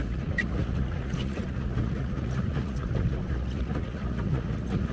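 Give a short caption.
Wind buffeting the microphone over water lapping and splashing against a pedal boat.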